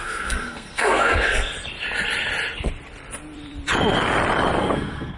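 A hiker's heavy breathing after an uphill walk: two long, breathy exhales, one about a second in and one about four seconds in, with a faint click between them.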